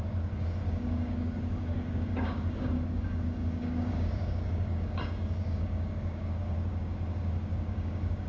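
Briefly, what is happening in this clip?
Excavator diesel engine running steadily, heard from inside the cab.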